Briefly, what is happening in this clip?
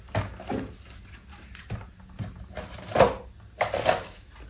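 Light, irregular clicks and taps of small parts being handled as frames are fitted into a mini mating nuc for queen rearing.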